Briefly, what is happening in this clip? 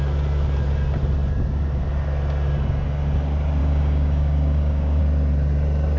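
Kubota BX25 subcompact tractor's three-cylinder diesel engine running steadily while the tractor moves, its pitch shifting slightly a couple of times.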